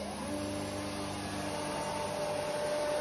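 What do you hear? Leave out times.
Weinig PKA 14 N four-sided moulder running, its spindle and feed motors humming with several steady tones over a whirring noise.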